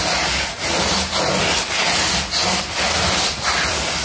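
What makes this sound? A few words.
paintbrush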